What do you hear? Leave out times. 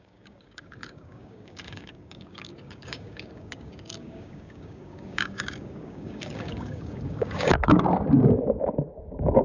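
Swimming-pool water sloshing and splashing as a hand stirs toy cars through it at the waterline.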